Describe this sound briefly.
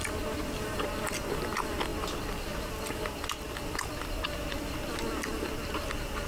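Flying insects buzzing, with scattered sharp clicks from someone chewing and eating a grilled chicken leg.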